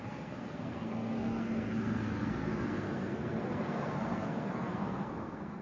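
A motor vehicle passing, its sound swelling about a second in and fading away after about five seconds, with a steady low engine hum during the loudest part.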